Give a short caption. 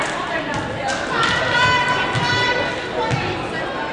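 Gym noise between volleyball rallies, echoing in a large hall.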